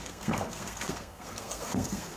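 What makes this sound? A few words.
cooktop parts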